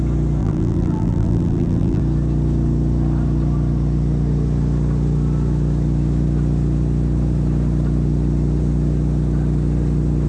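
Wake boat's engine running at a constant speed, a steady low drone that holds the same pitch throughout, over the rush of the churning wake.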